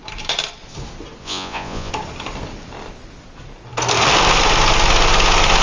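A JCPenney model 6940 sewing machine starts stitching about two-thirds of the way in and runs steadily at speed. Before it starts there is one sharp click, then a few light knocks.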